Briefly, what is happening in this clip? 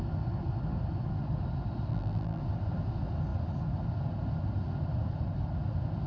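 Cabin noise of a Boeing 777-300ER at takeoff thrust, heard inside the cabin: a steady, loud, deep rumble of its two GE90 turbofans and the airflow as the jet lifts off and climbs out.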